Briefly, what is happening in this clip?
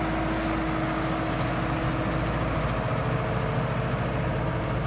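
Sonalika 110 HP 4WD tractor's diesel engine running steadily under load while pulling a mouldboard plough.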